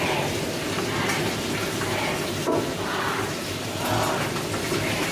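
Hot cooking oil sizzling and crackling steadily, as in deep-frying fish, with one short sharp knock about halfway through.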